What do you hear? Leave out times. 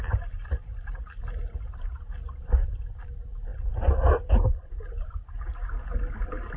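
Underwater ambience: water sloshing and gurgling around the camera.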